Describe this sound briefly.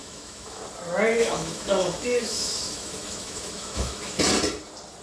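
Scattered clinks and knocks of utensils, a can and containers being handled on a kitchen counter.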